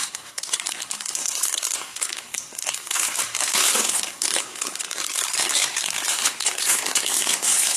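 Clear plastic packaging bag crinkling as it is handled and opened by hand: a dense, irregular run of crackles.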